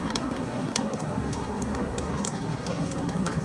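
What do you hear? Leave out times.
Steady outdoor background hum with faint voices, broken by scattered light ticks and clicks at irregular intervals.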